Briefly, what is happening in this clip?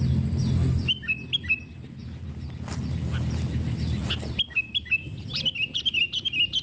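Sooty-headed bulbul calls.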